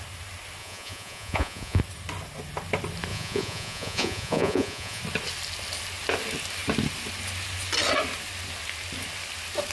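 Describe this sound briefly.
Onions, green chillies and red chilli powder sizzling in oil in a nonstick kadai, stirred with a steel spatula that scrapes and knocks against the pan in irregular sharp clicks.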